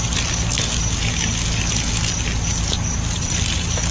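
Water from a garden hose spraying and spattering steadily, with a low steady rumble underneath.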